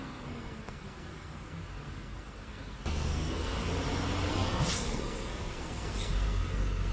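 A bus's engine running as it drives past on a road, coming in abruptly about three seconds in as a low rumble. A short sharp hiss comes about halfway through the pass, of the kind an air brake gives. Before the bus there is a quieter steady outdoor noise.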